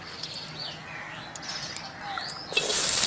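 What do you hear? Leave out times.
Cashew nuts frying in hot ghee in a metal kadai.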